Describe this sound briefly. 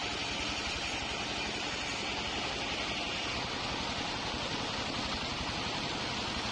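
Engine-driven portable bandsaw sawmill running steadily as the blade cuts through waru wood. Even mechanical noise throughout, with the engine's regular firing pulses showing more plainly in the latter half.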